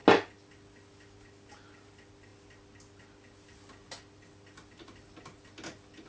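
Waveband switch of a Decca DMR88 valve radio being clicked over to long wave: a few sharp clicks, the loudest under half a second in. Faint irregular ticks follow as the set is worked, over a steady low hum.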